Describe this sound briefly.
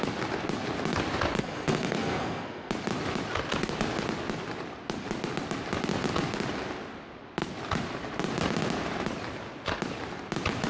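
Aerial fireworks shells bursting in rapid volleys.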